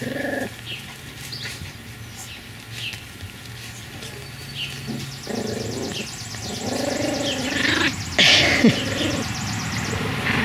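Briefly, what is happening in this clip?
Cavapoo and miniature schnauzer puppies growling at each other in a tug-of-war play fight over a sock, in rough stretches.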